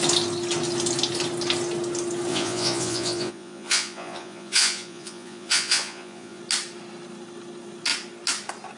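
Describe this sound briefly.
Steady hiss with a low hum from a steamer pot on a gas burner.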